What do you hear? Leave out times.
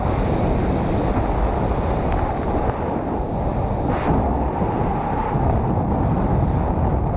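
Wind rushing over a body-worn camera's microphone while flying under an open ram-air parachute canopy.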